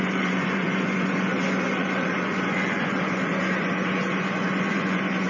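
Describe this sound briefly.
Car ferry's diesel engines and machinery running with a steady drone, heard from the deck.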